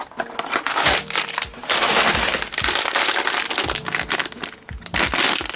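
Silver foil blind-bag wrapper crinkling in the hands as it is worked open, in several bursts with short pauses between.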